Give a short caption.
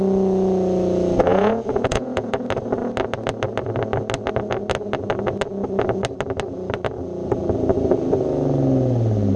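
Exhaust of a 2010 Hyundai Genesis Coupe's 3.8 V6 with muffler and resonator deleted (straight-piped behind the cats), heard right at the tips. It revs hard up through the gears with quick drops at each shift.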